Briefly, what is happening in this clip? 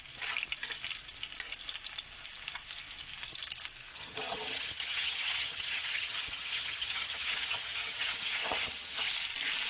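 Garlic sizzling in hot oil in a steel wok, stirred with a metal spatula that scrapes and clicks against the pan.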